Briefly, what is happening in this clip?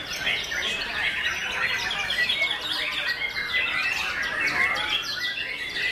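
White-rumped shamas singing without a break: a dense, overlapping stream of fast whistles, trills and harsh notes from several caged contest birds at once, the nearest bird among them.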